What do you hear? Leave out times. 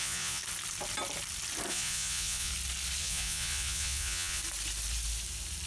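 A beef udon stir-fry sizzling in a nonstick frying pan while a wooden spatula stirs it, with many short clicks and scrapes of the spatula against the pan.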